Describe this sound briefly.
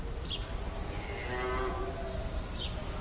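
Cattle mooing several times, in drawn-out calls, over a steady high drone of insects.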